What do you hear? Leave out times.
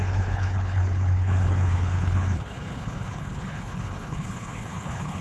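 Tandem road roller's engine running steadily while it rolls fresh asphalt on a pothole patch.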